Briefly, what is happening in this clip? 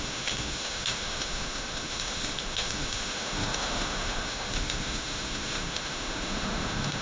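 Basting sauce of oil, beer and butter sizzling as it drips from a string mop onto the fire in a Pit Barrel Cooker, a steady hiss with many sharp pops.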